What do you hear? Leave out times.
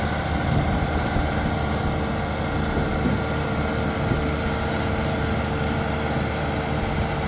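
SAME Titan 165 tractor's diesel engine running steadily under load as it pulls a drainage trencher laying corrugated drain pipe into the soil.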